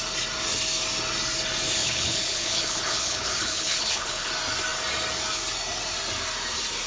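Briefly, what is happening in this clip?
JK-2 multi-function electric vacuum cleaner switched on and running steadily with a constant whine and rushing suction, its narrow crevice tip rubbing along the inside of a washing machine tub.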